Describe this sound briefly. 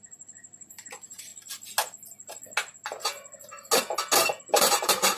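Scattered light clicks and taps.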